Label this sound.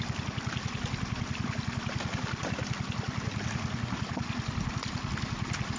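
water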